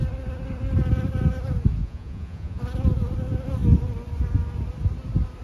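A flying insect buzzing close by with a steady, slightly wavering hum. It breaks off about one and a half seconds in and resumes a second later. An uneven low rumble runs underneath.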